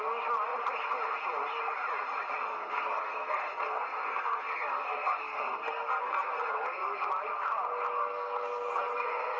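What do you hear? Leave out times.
Several voices talking over one another, thin and cut off at top and bottom like sound from a radio or small speaker, with no single voice clear enough to make out words.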